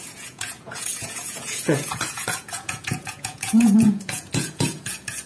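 A metal fork whisking thinned tahini sauce in a stainless steel bowl, making a run of quick clinks and scrapes of metal on metal.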